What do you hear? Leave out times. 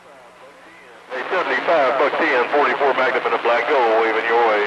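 Voices of other CB operators coming in over a CB radio's speaker, too unclear for the words to be made out.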